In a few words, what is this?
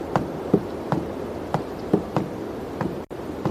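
ticks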